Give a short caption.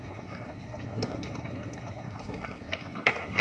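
Meat, potato and carrot stew bubbling in a stainless steel pot while a wooden spoon stirs through it, with a few sharper knocks of the spoon against the pot, the loudest late on.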